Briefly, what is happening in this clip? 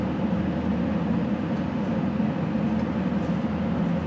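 A steady low background hum, with a few light metallic clicks as a bronze bushing is worked by hand into a cast-iron motor end bell.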